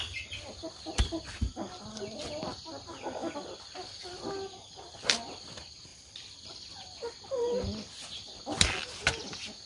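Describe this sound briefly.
Chickens clucking, with irregular sharp knocks and taps scattered throughout and a steady high hiss underneath.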